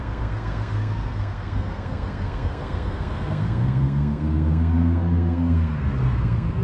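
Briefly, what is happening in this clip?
Steady city street traffic noise.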